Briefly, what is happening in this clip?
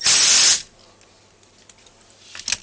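Cordless impact driver with a socket running in six loud bursts.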